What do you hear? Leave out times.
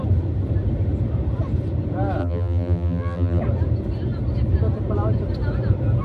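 Moving passenger train heard from inside the coach: a steady low rumble of wheels on rails with scattered short clicks, and voices chattering in the background.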